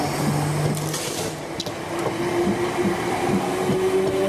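A South Western Railway Class 456 and two Class 455 third-rail electric multiple units humming at low speed, with several steady motor tones. Near the end the tones start to climb slowly in pitch as the train gathers speed.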